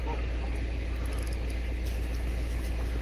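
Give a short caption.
Steady low background rumble throughout.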